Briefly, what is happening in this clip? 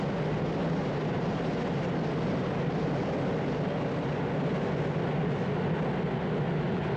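A train crossing a bridge overhead.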